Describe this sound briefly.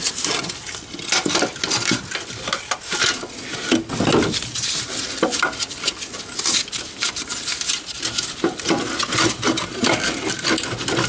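Irregular light clicks, taps and rubbing as gloved hands work the intake manifolds and the sleeve between them loose from a Sprinter engine, engine parts knocking lightly against each other.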